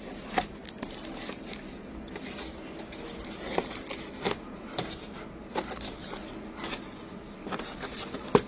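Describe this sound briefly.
Handling noise: scattered light clicks and crackles, about a dozen short ticks at uneven spacing.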